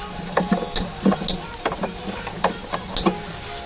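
A few sharp, separate plastic clicks and taps, the loudest about a second in and again near the end, from nylon cable ties being fitted to a laser engraver's aluminium frame, over a faint low hum.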